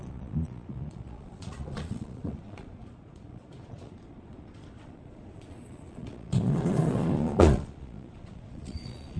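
Street ambience with a low, uneven rumble, then a second of louder rumbling about six seconds in that ends in a single sharp knock.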